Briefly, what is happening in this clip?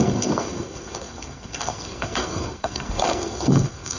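Thick, moist corn-meal batter being stirred and scraped in a bowl with a spatula: irregular soft squishing strokes and small scrapes of the utensil against the bowl.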